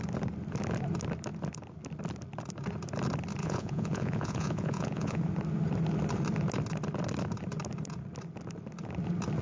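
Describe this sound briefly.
Wind and road noise picked up by a bicycle-mounted camera while riding, a steady rushing rumble that swells and eases, with many small rattles and clicks throughout.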